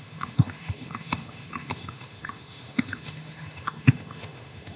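Computer keyboard keys pressed one at a time, faint and irregular, with the two loudest clicks about half a second and four seconds in.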